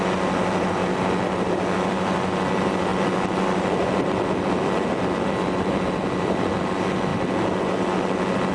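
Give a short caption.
Engine and propeller of a motorized hang glider (ultralight trike) running at a steady cruise, one unchanging hum, with wind rushing over the microphone.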